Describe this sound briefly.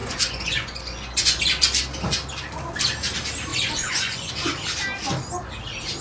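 Mixed birds of a community aviary chirping and twittering, a dense run of short high calls with a few falling whistled notes, over a low steady hum.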